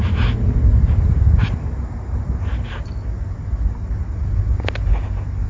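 Outdoor ambience: a low rumble of wind or handling on the microphone, a faint steady high insect-like hum, and a few scattered sharp clicks.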